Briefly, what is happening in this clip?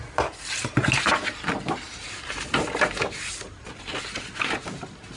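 Paper being handled and scored on a plastic scoring board: scattered rustles, light taps and short scrapes of cardstock and a scoring tool against the board.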